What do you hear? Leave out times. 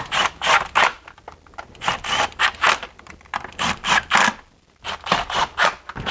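Ratchet clicking in about a dozen quick bursts while intake manifold bolts are run down, each burst a rapid string of sharp metallic clicks with short pauses between.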